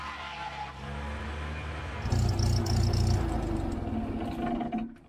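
Homemade dual-blade sawmill powered by a Datsun 120Y 1200cc four-cylinder engine, running steadily. About two seconds in it gets much louder and harsher for about a second, then fades away near the end.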